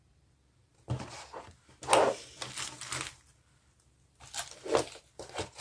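Hands handling art supplies: two spells of rustling and clicking as plastic markers shift in a fabric pencil case and paper is moved. They start about a second in, with a short pause in the middle.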